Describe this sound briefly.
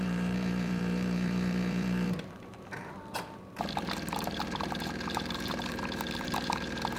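Jura E8 super-automatic espresso machine brewing a coffee shot.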